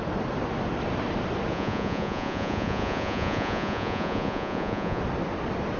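Ocean surf washing up the beach and swirling in foam, a steady rush.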